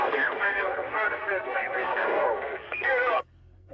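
Another operator's voice coming in over a CB radio, thin and narrow like radio audio, with an echo effect on his transmission. It cuts off sharply about three and a half seconds in as he unkeys.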